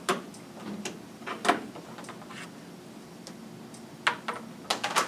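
Several scattered clicks and knocks, objects being handled and set down on a table, the loudest about one and a half seconds in, over a faint room hum.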